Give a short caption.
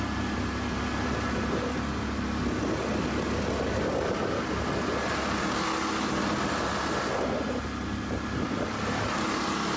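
Mud-Skipper surface-drive mud motor running steadily under way on a small boat, its gas engine's note shifting a few times as the throttle changes.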